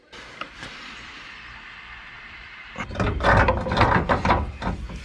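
Ratchet wrench clicking in quick, irregular runs, starting about three seconds in, as nuts are tightened on a front strut spacer plate.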